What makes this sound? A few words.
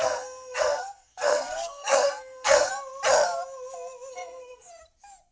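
dog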